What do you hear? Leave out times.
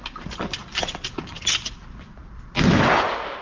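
Gunshots from a long gun during a timed practical-shooting course of fire. There are about seventeen loud shots, each with a short echo.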